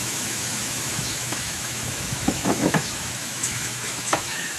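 Small knocks and scrapes of hands and a tool working on a scooter's plastic body and fittings: a quick cluster of clicks about halfway through and a single knock near the end, over a steady background hiss.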